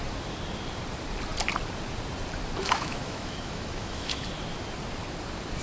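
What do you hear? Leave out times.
Several short splashes as a hooked crucian carp thrashes at the surface while being played on a float rod, over a steady background hiss.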